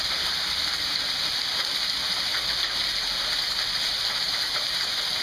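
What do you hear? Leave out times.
Heavy rain with hail pouring down: a steady, dense hiss of drops and stones on the lawn, pavement and leaves.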